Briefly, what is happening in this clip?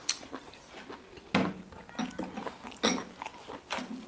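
Close-up eating sounds: irregular crunchy bites and chewing of roasted duck meat and bone and of raw cucumber slices, with many sharp crunches.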